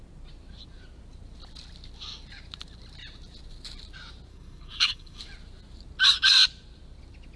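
Honeyeaters calling: scattered short chirps and chatter, a sharp call about four and a half seconds in, then two loud harsh calls in quick succession, the loudest, about a second and a half later.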